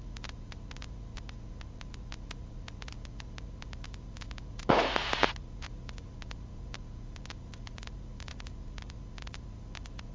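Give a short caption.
Steady hiss and low hum of an aircraft intercom and radio audio feed, with faint scattered static crackles.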